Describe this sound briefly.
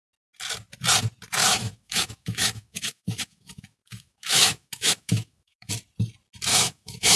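Hands working the substrate layer in a glass aquarium.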